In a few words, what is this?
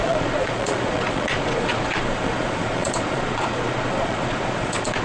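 computer mouse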